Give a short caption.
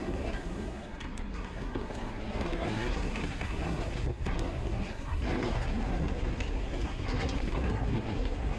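Radon Deft electric mountain bike riding fast down a leaf-covered dirt trail: a steady rush of tyres on dirt and leaves with wind on the microphone, and a few sharp knocks as the bike hits bumps.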